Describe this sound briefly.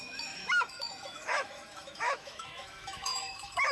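A flock of sheep bleating, many short calls overlapping one another, with bells ringing steadily among them.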